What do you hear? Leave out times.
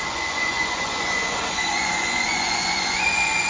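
Kent hot water carpet extractor running, its vacuum motor sucking the water back up out of a dampened carpet while the brushes scrub. A steady loud whine that shifts slightly in pitch a few times.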